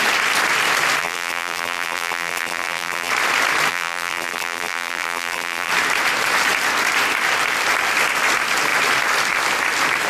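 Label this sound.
applause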